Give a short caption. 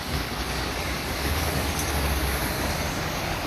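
City road traffic: a steady wash of cars and buses passing below.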